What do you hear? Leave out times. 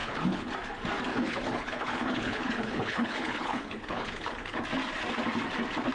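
Steady rushing and splashing of water, with small clicks through it.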